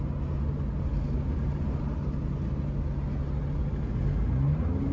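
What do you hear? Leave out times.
Road and engine noise inside a moving car: a steady low tyre rumble.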